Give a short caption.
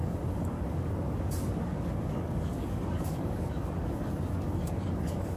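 Steady low rumble of airliner cabin noise in flight, even in level throughout, with faint voices in the background.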